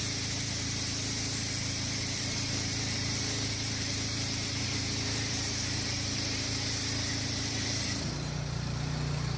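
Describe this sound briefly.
Pressure washer spraying foam through a foam-cannon lance onto a truck trailer: a steady hiss of spray over a steady machine hum.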